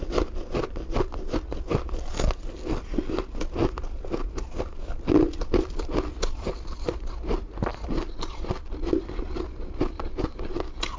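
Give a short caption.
Packed shaved ice crunching as it is bitten and chewed, a rapid run of crackly crunches.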